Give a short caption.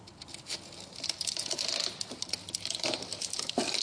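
A multi-tool picking and pulling at the stainless wire braid over a semi truck's exhaust flex pipe (bellows).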